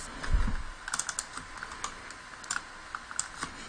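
Computer keyboard typing: scattered, irregular key clicks, with a low thump about half a second in.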